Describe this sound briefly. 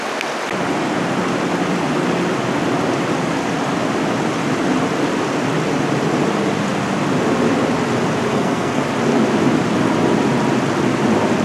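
Steady rushing of a small forest creek.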